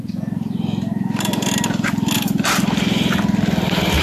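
Bicycle rolling along a paved street, picked up through a camera phone mounted on the bike: a fast, even rattle that grows slowly louder, with scattered clicks and one sharper knock a little past halfway.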